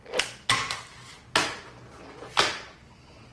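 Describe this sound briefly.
Handboard (a hand-sized skateboard) doing flip tricks on a tabletop. The deck clacks sharply again and again as it pops and lands, and between the clacks come stretches of wheels rolling and grinding or sliding along a small ledge.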